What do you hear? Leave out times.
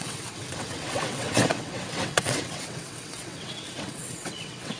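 Rustling of clothing and wood with a few sharp knocks and clicks as a man shifts about on a log bench.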